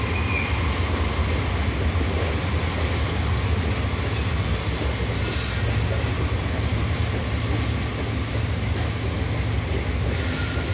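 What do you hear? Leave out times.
Freight train cars rolling past.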